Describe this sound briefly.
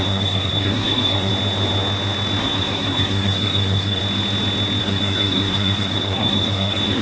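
TBS Discovery quadcopter's 400kv electric motors and 15-inch propellers running steadily in a hover, heard from the camera on board: a steady low drone with a thin, high electric whine over it.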